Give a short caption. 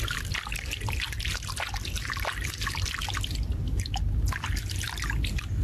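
Water splashing and dripping in many small, irregular splashes over a steady low rumble.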